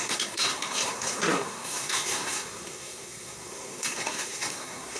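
Small clicks and light rattling of seed beads and thin utility wire being handled as the beaded wire is wrapped around a wire cross. The clicks come mostly in the first two and a half seconds, with one more about four seconds in.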